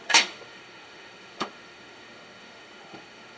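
Sharp knocks on a cutting board as a kitchen knife and a ceramic plate are set down: one loud knock about a third of a second in, a second about a second later, and a faint tap near the end.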